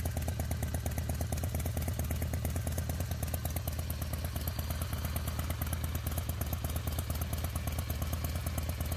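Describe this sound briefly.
The 2000 Harley-Davidson Night Train's Twin Cam 88B V-twin idling steadily, its exhaust pulsing evenly.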